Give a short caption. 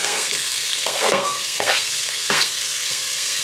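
Chopped onions and diced bacon sizzling in rendered bacon fat in a pot, a steady frying hiss.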